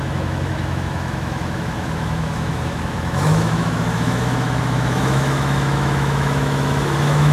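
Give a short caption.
A steady machine hum.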